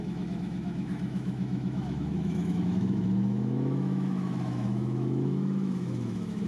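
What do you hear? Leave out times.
GAZ-66 truck's engine pulling the truck slowly over rough off-road ground.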